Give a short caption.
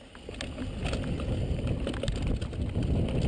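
Mountain bike rolling fast down a dirt singletrack, heard from a handlebar-mounted camera: a steady rumble of tyres on dirt with frequent knocks and rattles from the bike over bumps.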